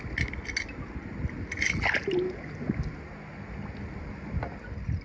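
Water squishing and dripping as toy cars are moved through a small pool of water, with a few light clicks in the middle.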